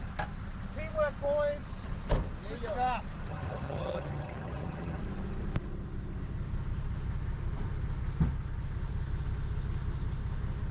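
Isuzu tipper truck's diesel engine running steadily under load, towing a wrecked car up a boat ramp on a chain, with a few sharp knocks along the way.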